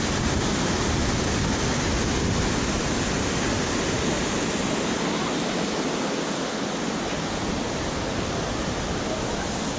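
Steady rush of river water pouring over a weir below, with a low rumble that eases about halfway through.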